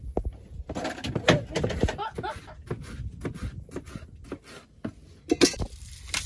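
Knife slicing pineapple on a plastic cutting board, with a series of uneven knocks as the blade strikes the board.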